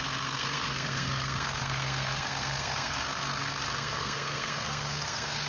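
Battery-powered hedge trimmer running steadily: an even motor hum under a dense buzzing hiss from the cutter blades.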